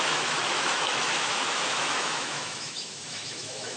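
Steady outdoor ambient noise, an even hiss like wind or distant water, which gives way to quieter, softer room ambience about two seconds in.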